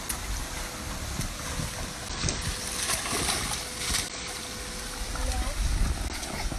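Water splashing in a shallow inflatable pool at the foot of an inflatable water slide, with children's voices and a constant low rumble of wind on the microphone.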